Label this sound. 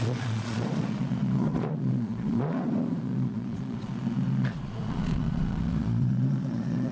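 car engine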